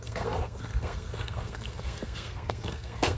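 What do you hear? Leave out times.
A dog making a few faint, short pitched cries over a low, steady wind rumble on the microphone.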